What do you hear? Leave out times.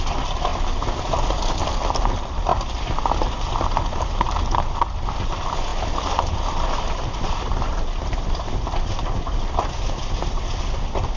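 Rain falling on a moving car, with many irregular ticks of drops striking it over the steady hiss of tyres on a wet road and a low rumble from the car.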